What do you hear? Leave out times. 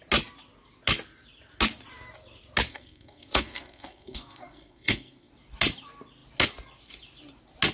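A hooked machete chopping into the green wood of a sapling's trunk.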